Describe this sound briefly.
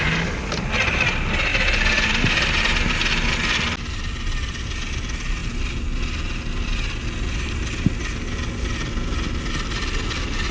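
WPL C74 radio-controlled crawler's small electric motor and two-speed geared drivetrain whining under throttle, its pitch wavering as it crawls through snow.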